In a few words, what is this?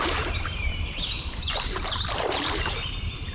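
kayak paddle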